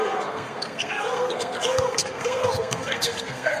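A basketball being dribbled on a hardwood court, sharp bounces every fraction of a second, over the voices and murmur of an arena crowd.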